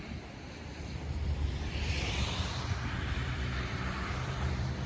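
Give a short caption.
A vehicle driving past on a wet, slushy road.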